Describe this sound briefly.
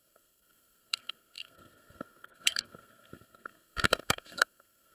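Handling noise close to the camera as the angler works the fly line and rod: scattered sharp clicks and knocks.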